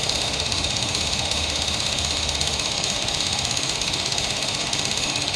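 Small motor-driven pump on a diesel fuel-filter test rig running steadily with a fast, even pulse as it pushes fuel through the filters into the collecting bottles.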